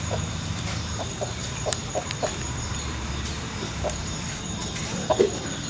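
Rooster clucking in short, scattered clucks, with a few louder ones near the end, over a steady low rumble.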